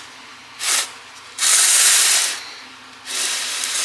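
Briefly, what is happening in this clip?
Cardboard box being handled and shifted, giving irregular rubbing and scraping noises with a few light knocks.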